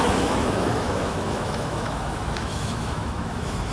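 Road traffic on a busy multi-lane highway: a steady rush of tyres and engines, loudest at the start as a vehicle goes by and then easing off.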